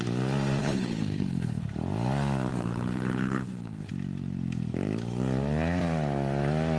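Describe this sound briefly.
Kawasaki pit bike's engine revving up and down again and again as it is ridden around a dirt track, with short lifts off the throttle, its rear wheel running on a bare rim.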